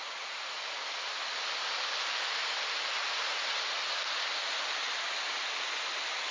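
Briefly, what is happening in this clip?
Rushing floodwater of a small brook swollen by a thunderstorm.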